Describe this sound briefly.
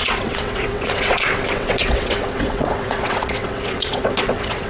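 Close-miked chewing and biting of sushi, with irregular soft crunches and mouth clicks. A faint steady hum runs underneath.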